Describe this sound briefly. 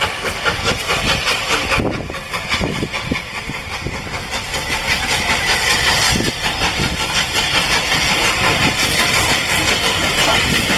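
Three-cylinder Bulleid Battle of Britain class steam locomotive 34081 working a passenger train, its exhaust beats and steam hiss getting louder as it nears and passes.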